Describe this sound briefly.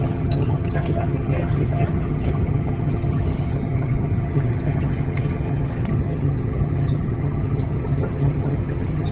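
Steady low rumble of outdoor background noise over open water, with faint voices in the distance.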